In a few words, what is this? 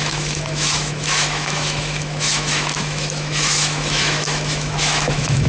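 dough kneading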